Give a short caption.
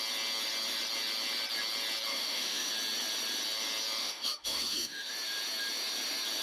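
Makita angle grinder grinding the steel of a tractor pallet fork: a loud, steady high-pitched whine over grinding noise, taking the fork to bare metal ready for tack-welding.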